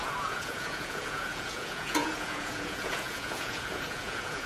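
Sizzling and crackling from foil-wrapped fish grilling over a burning coconut-shell fire, with scattered small crackles and one sharp knock about two seconds in.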